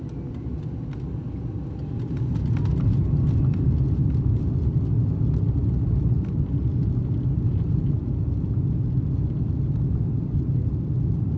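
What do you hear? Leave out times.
Airbus A340-600's four Rolls-Royce Trent 500 engines heard from inside the cabin, spooling up to take-off thrust.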